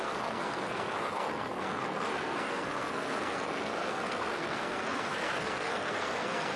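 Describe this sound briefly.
Onboard sound of a Factory Five Racing roadster at race speed: heavy wind rush over the open cockpit mixed with the engine running hard.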